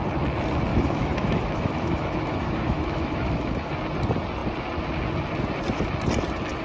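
Steady rush of wind on the microphone and tyre noise from an e-bike rolling along asphalt.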